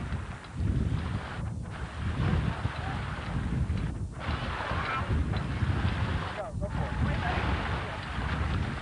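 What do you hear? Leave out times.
Wind buffeting a camcorder microphone in a low, steady rumble, with indistinct voices of people talking in the background.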